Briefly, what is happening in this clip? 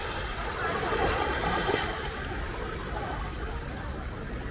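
Small waves lapping on a sandy beach in a calm sea, a steady wash of water.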